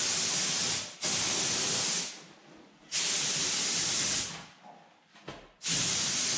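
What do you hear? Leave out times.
Gravity-feed compressed-air paint spray gun hissing as it sprays paint, cutting in and out as the trigger is pulled and released.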